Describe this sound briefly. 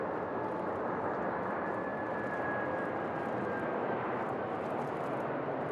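Boeing 747 freighter's jet engines on final approach: a loud, steady roar.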